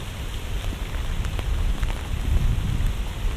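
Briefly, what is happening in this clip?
Steady rain falling.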